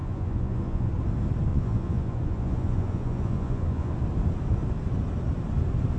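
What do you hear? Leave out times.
Wind rushing over the microphone on a moving Gilera Fuoco three-wheeled scooter, with the scooter's single-cylinder engine running underneath at a steady pace.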